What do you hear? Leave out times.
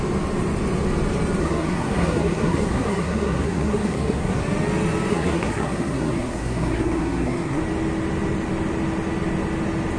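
Interior sound of an Irisbus Euroclass coach under way: its Iveco Cursor 8 six-cylinder diesel and Voith Diwa automatic gearbox running with a low rumble and a steady whine.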